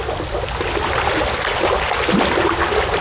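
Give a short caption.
Water running and lapping, with many small irregular splashes over a steady wash.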